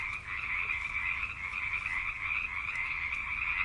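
Frogs calling in a steady, high trill.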